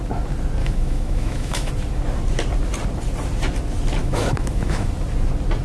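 Ink brush writing on paper: faint irregular ticks as the brush tip meets and leaves the sheet, with a short swish of a stroke ending in a sharper click about four seconds in. A low steady hum sits underneath.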